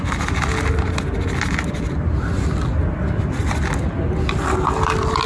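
Dry cat kibble tipped from a plastic cup onto concrete, the small pellets clicking, while a cat starts crunching the food. A quick run of sharper clicks comes near the end.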